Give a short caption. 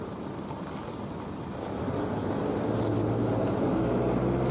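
Steady outdoor background noise with a faint low hum.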